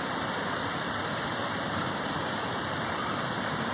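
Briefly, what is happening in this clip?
Stream water spilling over a small weir into a stone-walled channel: a steady rushing splash.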